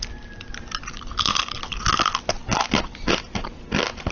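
Potato chip bitten and chewed close to the microphone: a sharp crunch about one and a half seconds in, another half a second later, then a run of smaller crunching chews.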